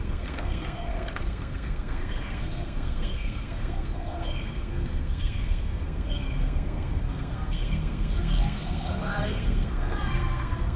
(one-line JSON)
{"title": "Chongqing Park, Banqiao Dist. - in the Park", "date": "2017-04-30 17:18:00", "description": "in the Park, sound of the birds, traffic sound, Child", "latitude": "25.00", "longitude": "121.47", "altitude": "19", "timezone": "Asia/Taipei"}